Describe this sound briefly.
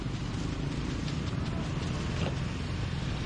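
Steady low engine rumble with street noise, unchanging throughout.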